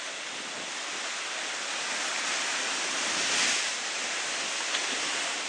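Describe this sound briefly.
Heavy typhoon swell breaking and washing over a rocky shore.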